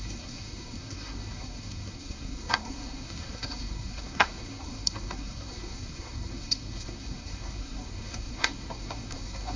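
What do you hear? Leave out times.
Ice cubes crackling and popping as they melt in a pet water fountain: scattered, irregular sharp ticks over a low steady hum.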